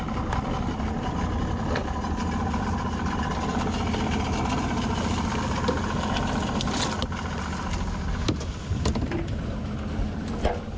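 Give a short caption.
Small boat's outboard motor running steadily at an even pitch.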